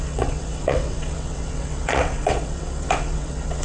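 Steel spoon stirring thick chutney in a steel bowl, clinking against the bowl in a few sharp, irregular clicks, the loudest about two seconds in, over a steady low electrical hum.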